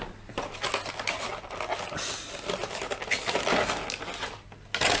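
Clear plastic blister tray of a Pokémon card collection box crinkling and clicking as it is handled, in irregular crackles, the loudest near the end.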